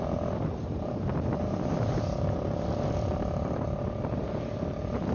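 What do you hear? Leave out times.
Motorcycle engine running while riding along a road, with steady road noise.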